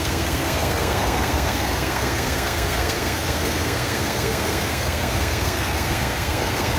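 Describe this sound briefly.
Steady rain falling on a paved driveway and porch roof, an even hiss.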